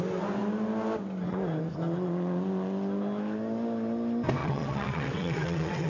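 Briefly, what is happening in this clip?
Mitsubishi Lancer Evolution rally cars at full throttle, their turbocharged four-cylinder engines loud and steady.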